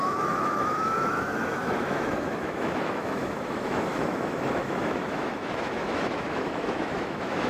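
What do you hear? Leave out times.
Heavy wind buffeting a helmet-mounted camera's microphone while riding an electric bike.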